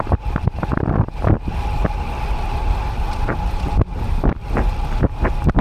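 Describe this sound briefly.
Heavy wind buffeting on an action camera's microphone as a road bike descends at speed, an irregular rumbling rush with a thin steady tone running underneath.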